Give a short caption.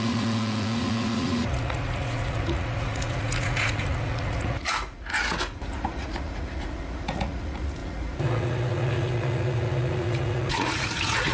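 Kitchen food-prep sounds: a knife cutting avocado on a wooden cutting board with a few sharp knocks.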